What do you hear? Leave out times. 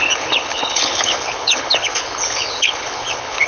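Hens clucking softly and giving many short, high chirps while they peck around the run.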